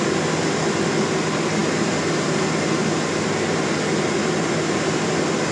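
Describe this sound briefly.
Cabin noise of a Cessna P210 Centurion in flight: the turbocharged six-cylinder piston engine and propeller make a steady, even drone, heard inside the cabin.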